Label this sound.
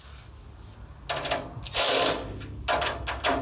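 power drill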